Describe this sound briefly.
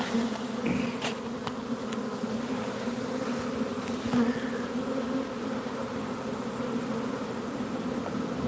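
Swarm of honeybees buzzing in a steady hum as they mill over the tarp and fly back out of the hive box, restless because their queen is not inside.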